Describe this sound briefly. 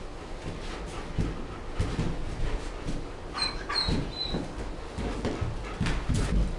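German Shepherd whimpering in short, high-pitched whines, in little clusters of two or three, with a few dull thumps as she shifts her paws on and off an inflatable balance disk.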